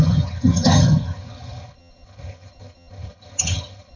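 Computer keyboard keystrokes in the first couple of seconds, one sharp keystroke about a second in, then a single mouse click near the end, with near silence between.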